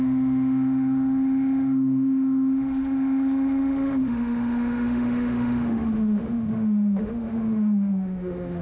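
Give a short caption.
Peugeot 208 R2 rally car's four-cylinder engine, heard from inside the cabin, driven hard at high revs on a stage.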